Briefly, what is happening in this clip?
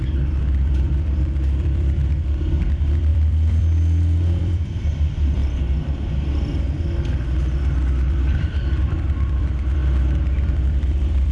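Panhard 24 CT's air-cooled flat-twin engine running hard at track speed, heard from inside the cabin as a loud low drone that rises and falls a little with the throttle, over road and wind noise.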